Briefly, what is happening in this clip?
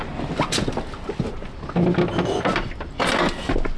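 Irregular knocks, clunks and rustling as an outboard motor hanging from a lifting strap is wrestled off the transom of an inflatable dinghy.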